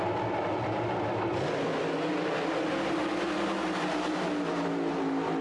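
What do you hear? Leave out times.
Loud engine noise running steadily.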